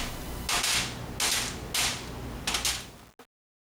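Soft, quick snaps and taps, about seven in under three seconds, as gummy bears are popped out of a flexible silicone mold and drop onto a foil-lined tray.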